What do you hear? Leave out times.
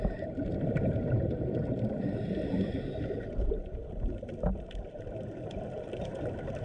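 Underwater noise: a steady low rumble of moving water.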